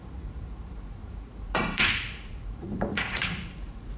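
Snooker shot: the cue tip strikes the cue ball, then the cue ball hits the red with a sharp click, the loudest sound. About a second later come several lighter knocks and a dull thud as the potted red drops into the pocket and the cue ball comes off the cushion.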